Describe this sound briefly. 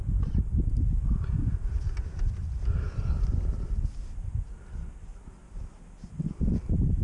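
Wind buffeting the camera's microphone in gusts.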